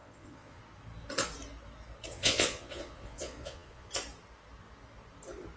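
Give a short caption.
Metal wire puzzles clinking and clicking against each other as they are handled, in irregular clusters of light clatter with short pauses between.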